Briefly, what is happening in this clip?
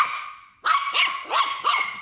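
Nine-week-old rat terrier puppy barking at an unfamiliar can on the floor: a string of high-pitched, yappy barks, mostly in quick pairs and clusters.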